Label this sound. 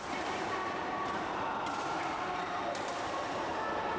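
badminton racket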